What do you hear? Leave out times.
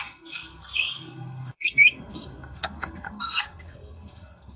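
Indian ringneck parakeets calling.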